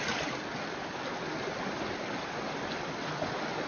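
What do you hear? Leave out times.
Shallow stream flowing and trickling over rocks, with a few light clicks now and then.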